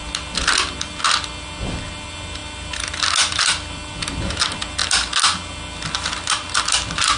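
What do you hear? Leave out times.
A Megaminx puzzle being turned by hand: rapid clicks of its plastic faces snapping through turns, in quick runs broken by short pauses.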